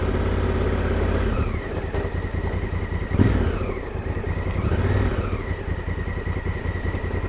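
Honda Africa Twin CRF1000L's 998 cc parallel-twin engine running at low trail speed. It is steady at first, then pulses unevenly at low revs from about a second in, with a single knock about three seconds in.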